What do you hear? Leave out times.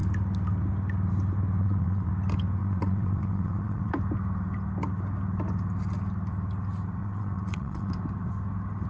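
Steady low hum of a boat motor running.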